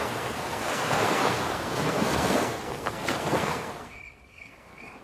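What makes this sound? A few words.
cricket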